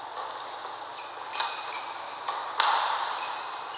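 Rackets striking a shuttlecock in a badminton doubles rally: several sharp hits, the loudest near three seconds in, with short high squeaks of court shoes on the mat between them.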